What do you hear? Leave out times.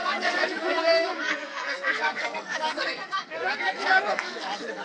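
Speech: a man talks loudly to a crowd, with other voices chattering over and around him.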